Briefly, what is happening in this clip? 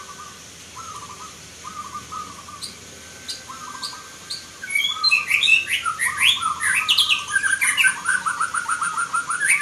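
Many caged zebra doves (perkutut) singing at once: a steady run of short, staccato cooing notes.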